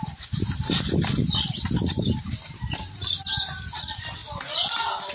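A group of calves moving about a corral, with a louder, rough low sound from about a half to two and a half seconds in. Short high chirps recur throughout.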